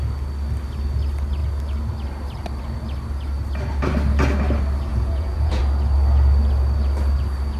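Outdoor ambience: a steady low rumble and a faint steady high-pitched tone, with a run of faint small ticks over the first few seconds. A short noisy burst comes about four seconds in and a smaller one near six seconds. The rooster does not crow.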